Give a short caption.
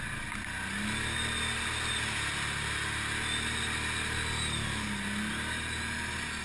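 ATV engine running as the quad rides a muddy trail, its note rising and easing off with the throttle.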